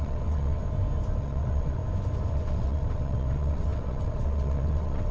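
Steady drone of a Brødrene Aa 40 m high-speed catamaran ferry cruising at about 32 knots, heard inside the passenger cabin: deep engine and hull rumble with a constant mid-range hum and faint rattling ticks.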